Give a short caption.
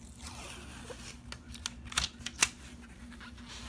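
Protective sheet being peeled off a new DHS Hurricane 3 Neo table tennis rubber: stretches of rustling and crackling, broken by several sharp clicks and taps from handling the sheet and rubber.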